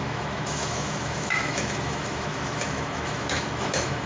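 Sweet and sour sauce with carrot strips sizzling and bubbling in an aluminium pot, the hiss rising under a second in. A metal ladle knocks sharply against the pot three times while stirring, loudest about one and a half seconds in.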